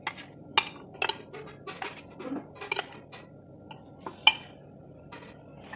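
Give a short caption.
Metal spoon clinking against plates as idlis are scooped and served onto stainless steel divided plates: about a dozen sharp, irregular clinks.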